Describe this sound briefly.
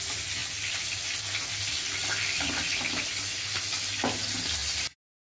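Masala-coated whole fish shallow-frying in hot oil in a pan: a dense, steady sizzle and crackle.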